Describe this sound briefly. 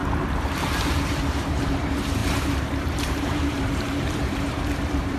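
A steady mechanical drone, holding one constant hum, over a wind-like wash of noise.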